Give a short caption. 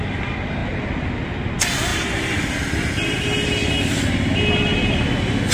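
Steady road traffic noise with several short vehicle horn honks.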